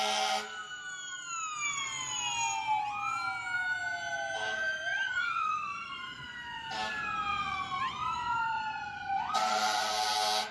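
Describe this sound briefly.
Fire engine on an emergency run.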